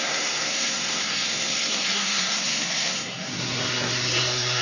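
Steady rasping noise with a low motor hum. About three seconds in it changes to motor-driven grinding wheels running with carbon-steel kukri blades pressed against them, grinding the steel.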